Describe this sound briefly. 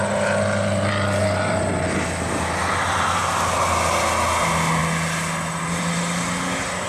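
Several sports cars' engines revving and passing one after another on a race circuit, the pitch rising and falling as they accelerate and lift through corners.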